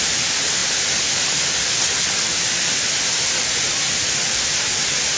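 Steady outdoor background hiss: an even rushing noise with no distinct events.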